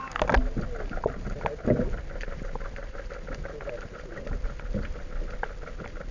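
Action camera dipped into the sea: two sharp splashes against its housing about half a second apart, then muffled underwater sound with a fast, even ticking.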